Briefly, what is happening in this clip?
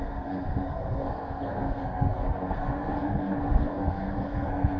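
Fat-tyre electric bike riding on pavement under pedal assist: a steady hum from the rear hub motor and tyres, with low wind rumble on the microphone, growing slightly louder as the bike picks up speed.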